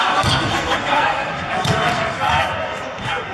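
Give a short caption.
Basketball practice in a gym: a ball bouncing on the hardwood floor in a few sharp knocks, with players' voices calling out and echoing in the hall.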